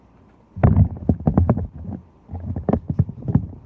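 Close handling noises: irregular thumps and rustles in two bursts, starting about a second in, as a bag of bait fish is set up in a vacuum sealer on a counter.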